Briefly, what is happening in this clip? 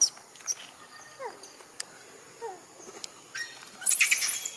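Young macaques feeding on a coconut give a few short, falling squeaks.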